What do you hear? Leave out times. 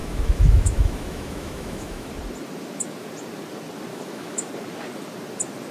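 Outdoor river ambience: a steady wash of wind and flowing water.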